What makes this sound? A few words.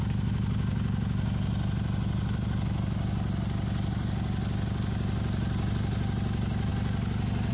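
motorcycle engine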